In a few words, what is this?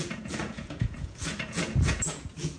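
knife chopping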